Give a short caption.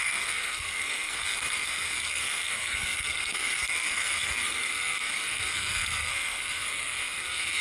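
River whitewater rushing over a rocky rapid, picked up by a helmet-mounted GoPro on a kayaker running it.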